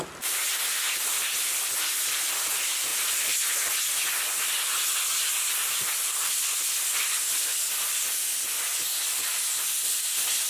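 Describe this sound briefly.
Sandblasting gun stripping rust from a small round engine part.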